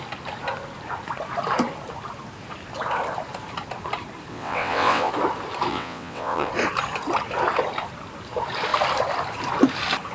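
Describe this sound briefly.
Several people wading through a shallow stream, the water splashing and sloshing around their legs in an uneven run of steps.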